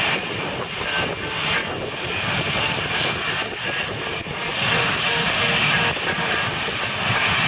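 Several F/A-18 Hornet fighters' twin turbofan jet engines idling together, a loud steady rushing noise with a faint whine.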